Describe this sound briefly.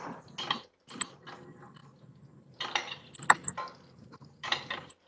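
Kitchen utensils clinking and scraping in irregular short knocks: a spoon against a steel frying pan and bowls as they are handled, heard thinly over a video call.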